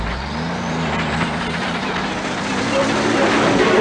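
Semi-truck diesel engine running under load, its pitch wavering slightly.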